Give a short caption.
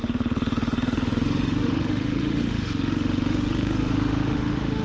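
A 450cc dirt bike's engine running while the bike is ridden. Its pitch dips and climbs again several times as the rider works the throttle and gears.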